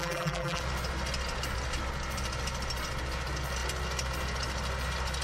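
Kubota tractor's diesel engine running steadily as it pulls a levee-coating machine along a paddy edge, making a low drone with a fast, even ticking clatter over it.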